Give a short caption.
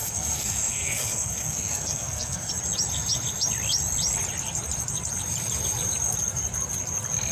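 Field insects trilling in steady high tones over a low rumble.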